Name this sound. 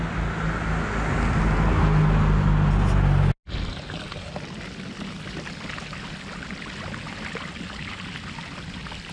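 bicycle tyres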